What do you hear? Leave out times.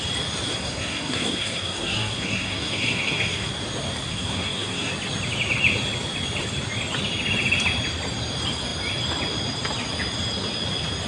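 Insects trilling steadily at several high pitches, with short bird chirps scattered throughout.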